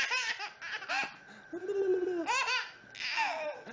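A baby laughing in about four short bursts of high-pitched giggling.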